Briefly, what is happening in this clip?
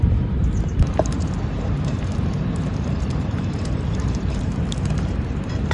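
Wooden spatula stirring raw boneless chicken pieces in a clay handi pot: soft wet squelching with scattered light clicks, over a steady low rumble.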